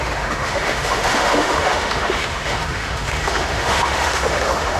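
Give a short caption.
Water splashing and trickling.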